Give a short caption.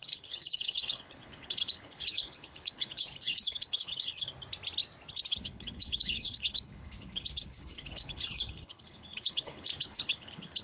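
Several European goldfinches twittering and calling.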